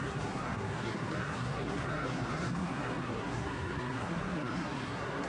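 Steady outdoor background murmur with a run of short, faint bird chirps, several a second, mostly in the first half.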